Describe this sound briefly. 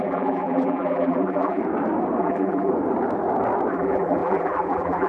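F-16 Fighting Falcon jet engine heard loud and steady as the fighter flies low past.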